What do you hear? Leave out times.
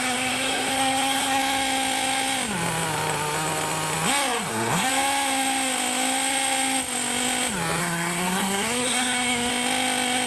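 Nitro RC truck's small two-stroke glow engine, heard from right on the truck, running hard with its pitch dropping and climbing back each time the throttle is let off and reopened.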